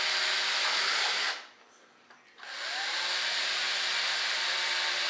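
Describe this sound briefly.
Cordless drill running in three long bursts, each spinning up with a rising whine, backing screws out of the wooden frame around a fibreglass mold.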